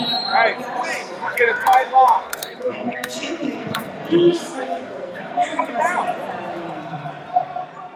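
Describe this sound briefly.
Voices calling out and talking in a large, echoing hall.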